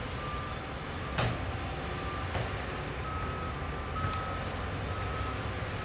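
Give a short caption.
Diesel engines of Shantui crawler bulldozers running steadily.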